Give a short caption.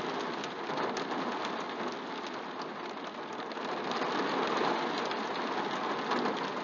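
Heavy rain mixed with hail pelting a car's roof and windshield, heard from inside the cabin as a dense patter of hits.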